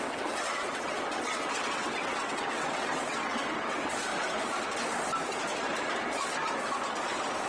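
Steady din of a steel-ball hot-rolling line running: a dense, noisy clatter sprinkled with small metallic clicks.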